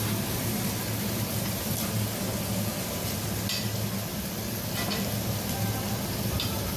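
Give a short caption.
Pork belly sizzling on a Korean barbecue tabletop grill: a steady frying hiss over a low steady hum, with a few sharp clicks scattered through.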